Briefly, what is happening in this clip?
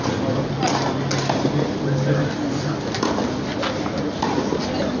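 Sharp, irregular knocks of a tennis ball on a clay court, about eight of them, over a low murmur of spectator chatter.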